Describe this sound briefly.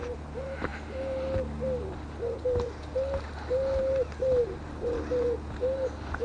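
A common wood pigeon cooing, repeating its soft multi-note phrase over and over.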